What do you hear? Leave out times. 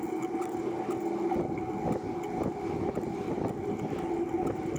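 Recumbent trike rolling along asphalt: a steady mechanical whir from its chain drivetrain and tyres.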